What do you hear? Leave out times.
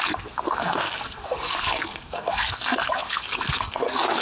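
Splashing of someone wading through shallow seawater on a reef at night.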